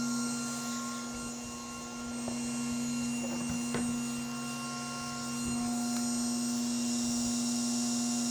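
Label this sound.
machine hum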